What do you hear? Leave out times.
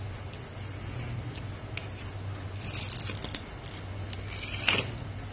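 Small toy cars being pushed and set down on a hard, smooth floor.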